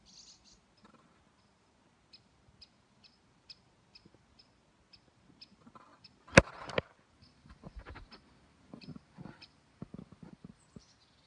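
A woodpecker giving short, sharp chirping calls, repeated about twice a second, with breaks. Tapping and knocks from fingers gripping the phone come in between, the loudest about six seconds in.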